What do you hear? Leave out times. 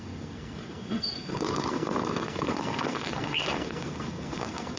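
Doves foraging on dry ground.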